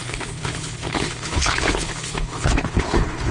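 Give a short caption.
Gym chalk blocks crushed by hand in a bowl of loose chalk powder: soft crunching and crumbling.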